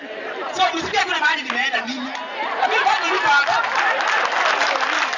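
A woman speaking into a microphone. From about halfway, many crowd voices overlap with her into a dense chatter.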